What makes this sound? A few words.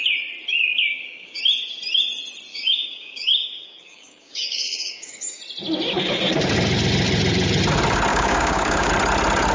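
engine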